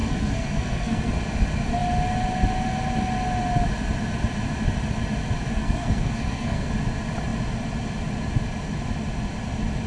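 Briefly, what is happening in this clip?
Steady low rumbling airflow noise inside a glider cockpit during soaring flight, with no engine.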